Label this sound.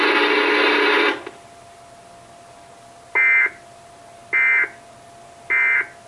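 emergency alert tone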